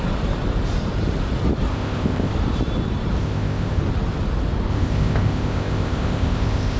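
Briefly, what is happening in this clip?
City street traffic heard from the sidewalk: a steady rumble of passing cars, vans and trucks.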